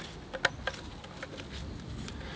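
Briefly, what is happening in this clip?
Hinge of a Rolls-Royce Silver Spirit fuel filler flap, freshly greased, being worked back and forth by hand: a long run of small, irregular metal clicks with faint creaks, as the grease is worked into a hinge that had left the flap stuck shut.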